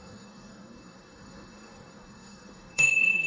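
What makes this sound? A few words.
chime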